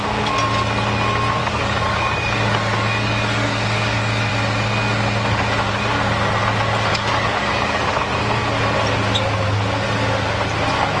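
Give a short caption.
Caterpillar crawler loader's diesel engine running steadily as the tracked machine works the dirt, with a deep, even hum.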